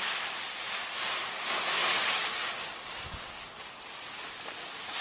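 Wind blowing across the microphone in gusts, loudest in the first half and easing about three seconds in.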